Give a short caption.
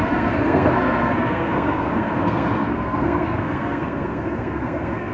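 A steady rumbling noise with no clear tone or separate strokes, holding about the same level throughout.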